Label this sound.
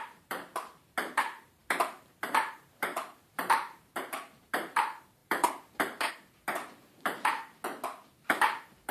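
ping pong ball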